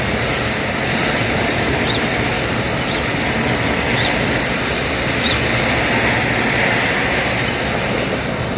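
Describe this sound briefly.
Small birds chirping in short, high notes over a steady background hiss.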